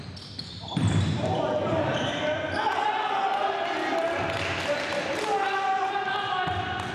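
Voices calling out in a large, echoing gymnasium, with a basketball bouncing on the hardwood court.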